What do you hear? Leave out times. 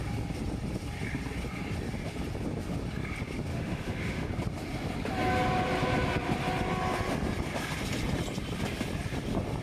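Passenger train running at high speed, heard from a coach window: steady rumble and clatter of wheels on the rails with wind.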